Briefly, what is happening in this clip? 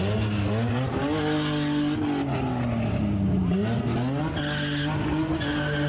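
Car engine revving hard and dropping back over and over during a burnout.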